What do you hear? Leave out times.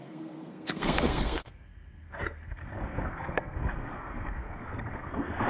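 Water splashing and churning as a fish thrashes at the surface, growing louder.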